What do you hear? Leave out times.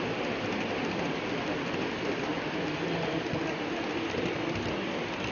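Model passenger train cars rolling past on three-rail track: a steady rumble of wheels on the metal rails, with scattered faint clicks.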